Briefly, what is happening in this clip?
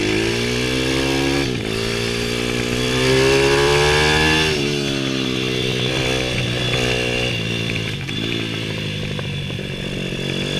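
Stomp supermoto pit bike engine revving hard as it accelerates, its pitch climbing in repeated rising sweeps, with quick drops at gear changes and lower, softer stretches when the throttle comes off for corners.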